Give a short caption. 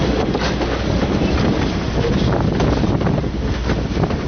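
Passenger coaches rolling past close by, their steel wheels clicking and knocking over the rail joints in a steady rumble, with wind buffeting the microphone.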